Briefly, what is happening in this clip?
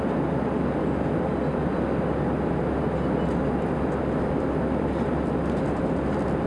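Steady cabin noise inside an Airbus A319 in flight: the even rush of airflow and jet engine drone.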